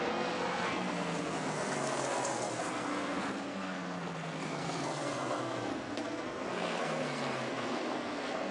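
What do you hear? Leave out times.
A field of winged sprint cars racing around the oval, their V8 engines running loud. The engine notes fall again and again, one car after another, as they lift off for the turns and go past.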